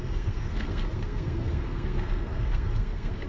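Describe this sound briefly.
Wind rushing over a GoPro microphone and bicycle tyres rolling on a paved path while riding.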